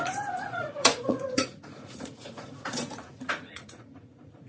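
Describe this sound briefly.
A spoon clinking and scraping against a steel pot and plate as curry and rice are served, with scattered sharp clinks.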